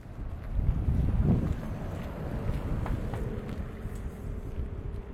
Sound effects > Vehicles
A bus passes by
bus, bus-stop, Passing